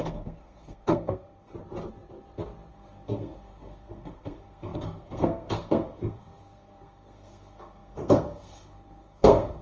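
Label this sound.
washing machine panel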